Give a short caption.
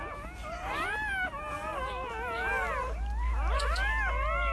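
A litter of newborn puppies squealing and whining: several thin cries overlap, each rising and falling in pitch, without a break.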